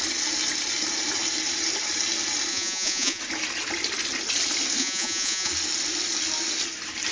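Water running steadily from a bathroom tap into a sink, with the stream changing briefly twice, about three and a half seconds in and near the end.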